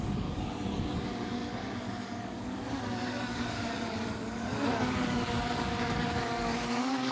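DJI Mini 3 drone hovering close overhead, its propellers giving a steady pitched buzz over wind noise on the microphone. The pitch rises briefly about four and a half seconds in and again near the end as the drone adjusts its hover.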